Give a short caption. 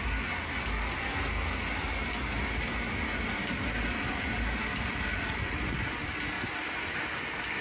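A bicycle being ridden along a paved path.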